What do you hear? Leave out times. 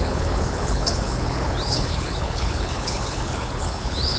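Songbirds chirping and calling.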